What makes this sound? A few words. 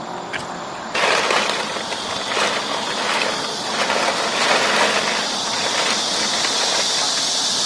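cicada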